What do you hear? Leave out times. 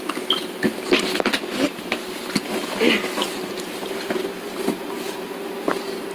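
Light scattered clicks and taps of a puppy nosing at a bug on a vinyl tile floor, over a faint steady hum.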